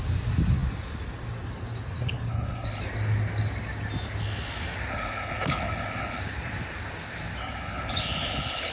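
A single sharp crack of a 56-degree wedge striking a golf ball off the tee, about five and a half seconds in, over faint outdoor background.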